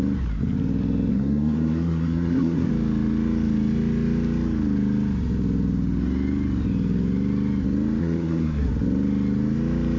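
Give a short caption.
Can-Am Renegade 1000 ATV's V-twin engine idling steadily.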